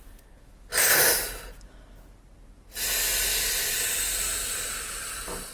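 A singer doing a breathing exercise: two short, sharp breaths, then a long, steady hiss of air let out slowly against resistance for about three seconds, fading near the end.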